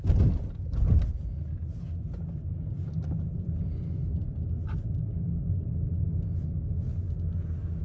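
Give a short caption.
Clicks, rattles and knocks.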